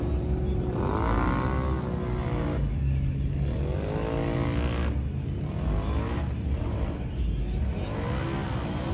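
Off-road vehicle engine revving three times, each rev climbing and then falling back, over a steady low rumble of running engines.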